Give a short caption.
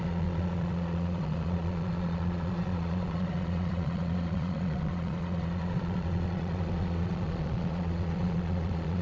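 Tractor engine idling steadily: a constant low hum over a fast, even pulsing rumble.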